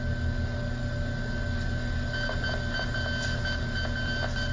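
Steady interfering tones with a low hum coming through a Yaesu FT-891 transceiver's speaker on a 10-metre FM repeater channel. A second, higher pair of tones joins about halfway through, with a few faint clicks. It is a big loud tone that the operator suspects is another repeater, or someone jamming one.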